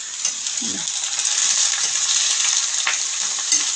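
Black mushrooms sizzling as they fry in a wok on a gas stove, being stirred, the sizzle growing louder about a second in. A couple of sharp clicks near the end come from the stirring utensil against the pan.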